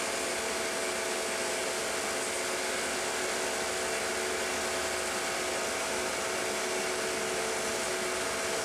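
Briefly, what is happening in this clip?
Cessna aircraft combustion heater's blower fan running steadily in its post-purge blow-through after the burner is shut off: an even whirring with a steady hum.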